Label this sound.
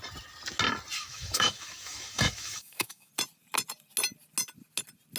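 crowbar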